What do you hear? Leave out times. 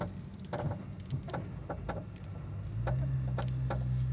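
Repeated sharp clicking and knocking from the front suspension of a Nissan GT-R at low speed, over the car's low engine drone, which comes and goes several times. The noise persists after the front adjustable control arm ball joints were replaced; the owner suspects the heim joints.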